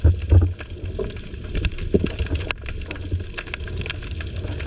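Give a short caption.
Underwater sound through a GoPro's waterproof housing hanging against a pier piling.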